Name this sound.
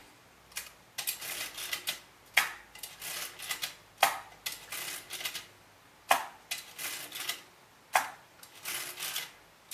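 mechanical calculator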